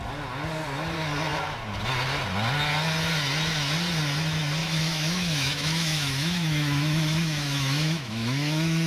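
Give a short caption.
Suzuki RM250 two-stroke dirt bike engine revving hard, its pitch rising and falling with the throttle.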